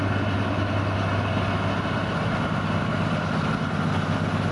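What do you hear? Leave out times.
LDH450 diesel-hydraulic shunting locomotive running at a steady engine note, growing louder as it approaches and passes.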